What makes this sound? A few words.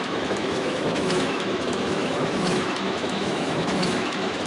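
die-cutting press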